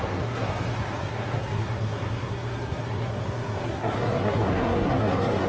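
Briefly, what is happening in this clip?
Small sea waves breaking and washing in over a rocky, pebbled shore.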